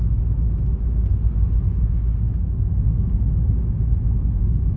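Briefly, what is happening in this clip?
Steady low rumble of a car's engine and tyres on the road, heard from inside the cabin while driving.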